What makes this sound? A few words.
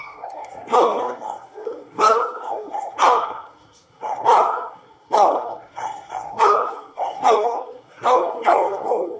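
dog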